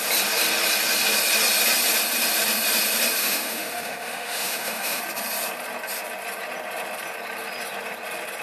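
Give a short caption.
Sieg SC3 mini lathe running at about 200 RPM while its tool turns down a cast iron bar.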